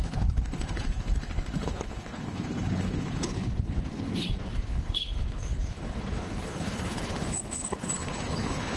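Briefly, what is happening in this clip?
Outdoor roadside street noise: steady traffic rumble.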